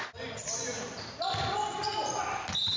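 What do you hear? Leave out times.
Basketball bouncing on a hardwood gym floor with players' voices calling out during play, all echoing in a large hall.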